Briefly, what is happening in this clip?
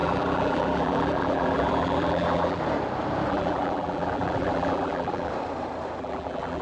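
Honda X-Blade's single-cylinder engine running under way, mixed with wind and road noise, its note rising and falling with the throttle.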